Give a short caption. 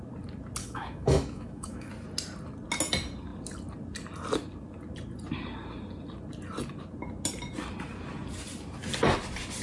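Close-up eating sounds: chewing, with scattered clicks of a metal utensil against a stainless steel pot.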